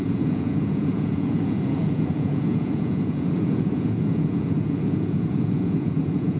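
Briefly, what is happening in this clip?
Steady cabin noise of a Boeing 737-700 on final approach: its CFM56-7B engines and the airflow past the fuselage, heard from inside the cabin as an even, deep roar.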